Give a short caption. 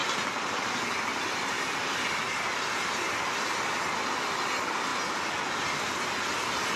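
Indian Railways passenger coaches rolling past close by at speed: a steady rushing rumble of wheels on rail with the clickety-clack of rail joints.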